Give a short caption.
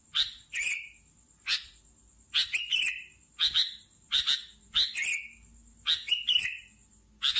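Sooty-headed bulbul (kutilang) singing.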